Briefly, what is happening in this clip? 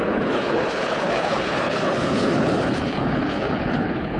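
Eurofighter Typhoon's twin EJ200 turbofans running in afterburner during a display pass.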